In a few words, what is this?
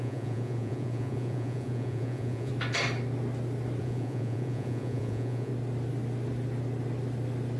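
cabinet door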